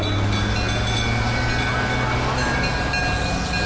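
Heavy vehicle engines running steadily: green Bedford fire engines driving past close by, with a Chieftain tank's engine running behind them.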